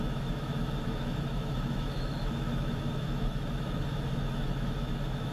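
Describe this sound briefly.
Steady cockpit noise of a U-2 Dragon Lady in high-altitude cruise.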